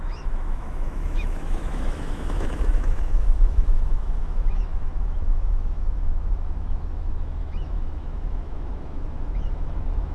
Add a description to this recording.
Gimonas CK annual cyling competition event. Day 1. Tempo/Time trail bicycles passing by. The predominant sounds are the carbon disc rear wheels giving the hollow sound. (condensed recording)